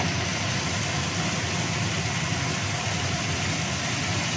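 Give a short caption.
Steady hiss of food cooking in a wok over a gas burner, with a few sharp knocks of a wooden spatula against the wok as the food is stirred.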